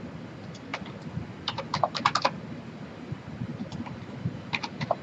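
Computer keyboard typing, faint, in short quick runs of keystrokes about half a second in, around one and a half seconds in and near the end, as a value is typed into a dimension box.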